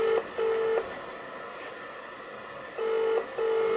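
Telephone ringback tone through a smartphone's loudspeaker. It rings twice in the double-ring pattern, each ring a pair of short beeps, with a pause of about two seconds between the rings. The call is ringing and has not been answered.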